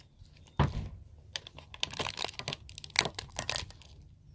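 Plastic clicking and crackling as the sprayer top is worked off a plastic fabric-freshener spray bottle by hand, in irregular clicks with a louder one just before a second in.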